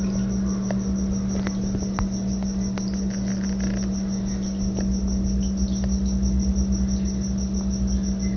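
An insect-like high chirp pulsing evenly several times a second, over a steady low hum, with one sharp click a little over one and a half seconds in.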